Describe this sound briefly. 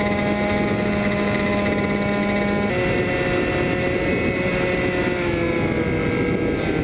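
FPV drone's electric motors and propellers whining steadily, heard from the onboard camera.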